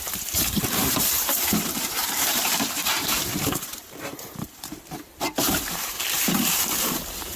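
Footsteps crunching through dry leaf litter, with rustling and scraping as a rusty steel plate is lifted from the leaves by hand and laid back down, and one sharp knock a little past halfway.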